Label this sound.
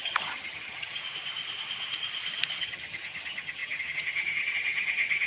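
insects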